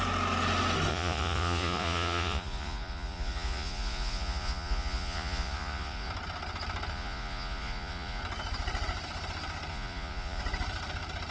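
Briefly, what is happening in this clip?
Tractor diesel engine running loud and steady.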